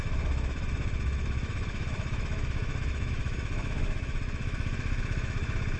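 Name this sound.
motorcycle engine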